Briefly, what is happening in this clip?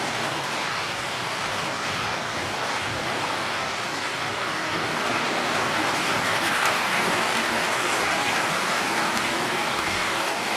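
OO gauge model trains running on the layout's track: a steady rolling rattle of small wheels over the rails mixed with the locomotive motors.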